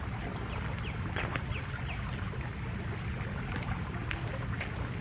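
Steady trickle and splash of a garden fountain's running water, with a few short faint chirps about a second in.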